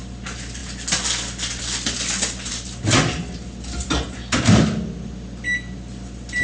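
Microwave oven being set going: knocks as the popcorn goes in and the door shuts with a loud thump about four and a half seconds in, two short keypad beeps, then the oven starts running with a steady hum near the end.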